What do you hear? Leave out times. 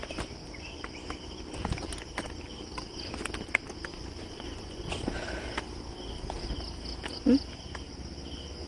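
Steady high-pitched insect chirring.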